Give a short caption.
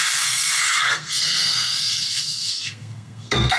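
Man breathing hard while lifting dumbbells in lateral raises.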